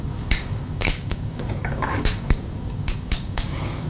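Fresh asparagus spears being snapped by hand, a series of about eight sharp, crisp snaps at irregular intervals.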